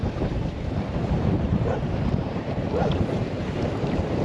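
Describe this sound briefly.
Wind buffeting the microphone over the steady wash and lapping of shallow river water right at the camera.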